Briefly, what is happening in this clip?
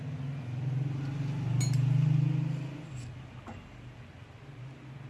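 Stainless steel trephine parts clinking a few times as they are handled and fitted together.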